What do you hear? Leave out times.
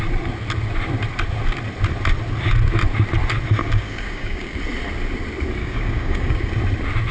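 Snowboard sliding down groomed snow, its edges scraping and hissing through turns, with wind rumbling on a helmet-mounted camera.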